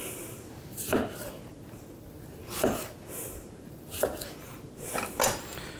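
Chef's knife cutting a lime into wedges, the blade knocking on a wooden chopping board four times about a second and a half apart.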